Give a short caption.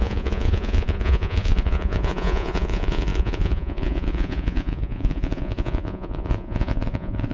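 Falcon 9 rocket's first-stage engines heard from the ground during ascent: a deep, continuous rumble thick with crackling, slowly growing fainter as the rocket climbs away.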